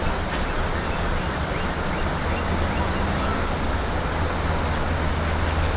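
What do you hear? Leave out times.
Outdoor background: a steady low rumble and hiss, with a few short bird calls.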